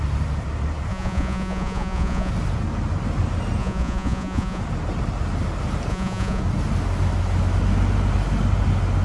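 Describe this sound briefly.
Longtail boat's engine running steadily under way, with water rushing past the hull.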